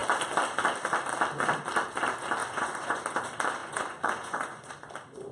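Audience applauding, a dense run of hand claps that thins out and dies away near the end.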